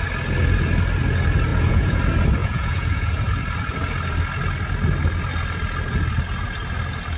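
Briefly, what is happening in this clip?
Kubota M6040 tractor's diesel engine running steadily under load while pulling a disc plough through stony ground.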